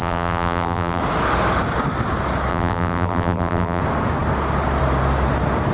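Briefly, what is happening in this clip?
Steady city street traffic noise.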